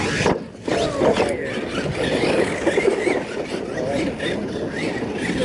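Electric motor of a radio-controlled monster truck whining, its pitch rising and falling repeatedly as the throttle is worked.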